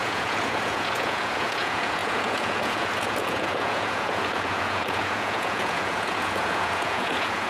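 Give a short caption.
Diesel railcar train running away over station pointwork. Its wheels click irregularly over the rail joints and switches as the running noise slowly fades.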